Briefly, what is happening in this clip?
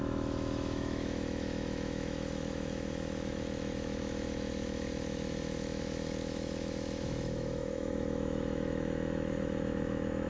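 Hirth F-23 two-stroke twin engine of a Quicksilver MX Sport ultralight idling steadily with its propeller turning.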